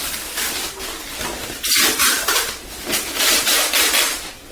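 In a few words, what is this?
plastic wrapping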